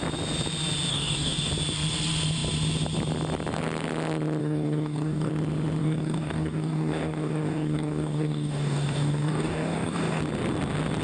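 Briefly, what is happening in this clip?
Hexacopter's electric motors and propellers heard from its onboard camera: a loud steady hum whose pitch steps up and down as the flight goes on, with a faint high whine above it.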